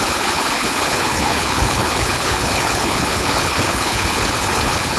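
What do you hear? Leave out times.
Water falling over the spillway notch of a concrete sabo dam and running down a rocky stream bed: a steady rushing.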